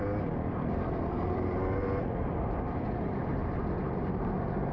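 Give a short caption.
Trail motorcycle engine running under way, its pitch rising and falling repeatedly with the throttle.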